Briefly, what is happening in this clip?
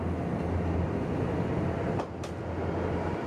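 Hitachinaka Seaside Railway two-car diesel railcar set (KiHa 37100 and KiHa 3710) approaching and passing close by.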